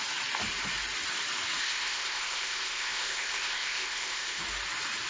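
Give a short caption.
Bitter melon and fried fish cake sizzling in a hot frying pan while being stirred with chopsticks.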